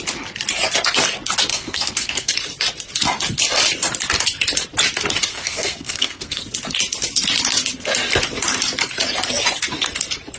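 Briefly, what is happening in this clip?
Small plastic snack wrappers crinkling and being torn open, in irregular crackly bursts.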